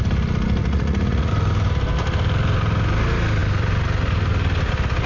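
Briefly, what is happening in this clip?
Husqvarna Svartpilen 401's single-cylinder engine running under throttle while the motorcycle is ridden on dirt, with a heavy constant low rumble. The revs rise and fall a few times.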